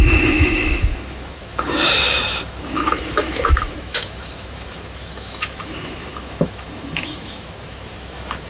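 Light clicks and taps of small screws and metal and plastic parts being handled while a desoldering handpiece is fitted together, after a soft thump and rustle at the start.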